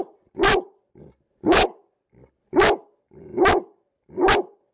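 Pit bull barking at close range: six loud, sharp barks roughly a second apart, with two softer ones between them. The barks are the dog demanding to be let outside.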